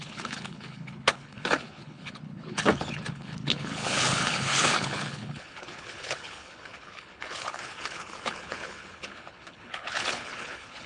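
A machete striking and scraping along sugarcane stalks as the dry leaves are stripped off, with sharp knocks and rustling, swishing strokes of cane leaves. A low steady hum runs underneath for the first half and then stops.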